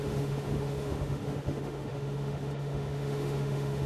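Motorboat engine running at a steady speed while the boat is underway: a constant, unchanging hum over the rushing noise of wind and water.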